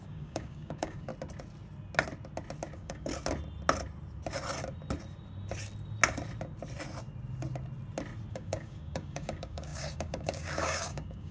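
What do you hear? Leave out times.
Metal spoon scraping and clinking against a metal pan in quick, irregular strokes as it mashes mawa into powdered sugar.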